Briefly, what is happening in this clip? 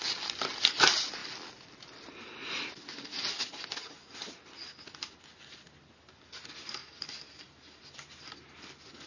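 Hands working with bicycle brake parts and tools: a run of small sharp clicks and taps.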